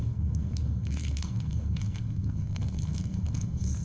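Plastic toy packaging crinkling and crackling as it is handled and opened, over a steady low rumble.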